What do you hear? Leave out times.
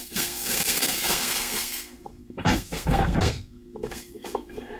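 Things being handled on a table: a few sharp knocks and taps.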